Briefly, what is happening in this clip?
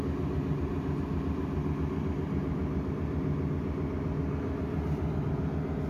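Ship's engine-room machinery running, a steady deep drone with a faint constant hum above it and no change throughout.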